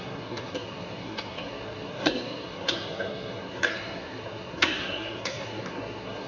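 Scattered metallic clicks and clinks, about seven at uneven intervals, some ringing briefly: exhaust hanger pliers being set on the factory muffler's rubber hangers and knocking against the exhaust.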